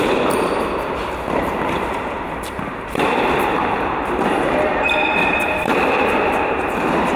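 Tennis ball struck by rackets in a baseline rally, in a reverberant indoor tennis hall: three sharp pops about three seconds apart, each ringing on in the hall, with softer knocks of the ball bouncing between them.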